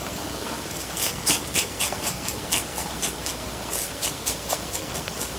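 Double-edge safety razor scraping through stubble in short, faint strokes, about three a second, starting about a second in.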